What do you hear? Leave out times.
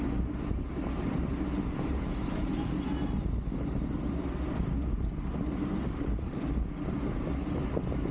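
Wind rushing over the microphone of a 360 camera carried on a racing bicycle at race speed.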